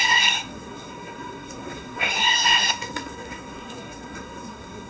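A domestic cat meowing twice: two short, high meows about two seconds apart, each rising in pitch and then levelling off. A faint click follows the second meow.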